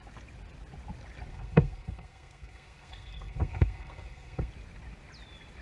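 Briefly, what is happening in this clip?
Kayak paddling picked up by a camera on the kayak's bow.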